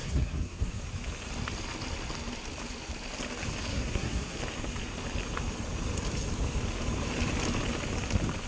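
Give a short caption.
Wind buffeting the microphone as a Cotic Flare mountain bike rides fast downhill.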